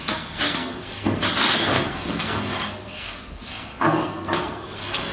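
A gypsum board panel scraping and knocking against a metal false-ceiling frame as it is pushed up into place: a few sharp knocks and a longer scraping rub about one and a half seconds in.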